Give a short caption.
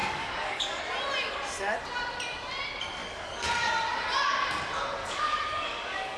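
Volleyball rally in a gymnasium: several sharp slaps of hands and arms on the ball, with players' calls and shouts in between, echoing in the large hall.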